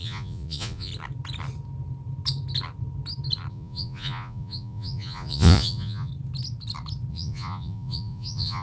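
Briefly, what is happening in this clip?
Pet parrots chirping.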